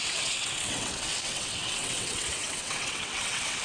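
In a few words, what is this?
sizzling fish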